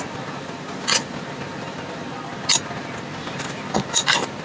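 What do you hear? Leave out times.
Hands folding a samosa pastry sheet: a handful of short, sharp clicks and taps at irregular times.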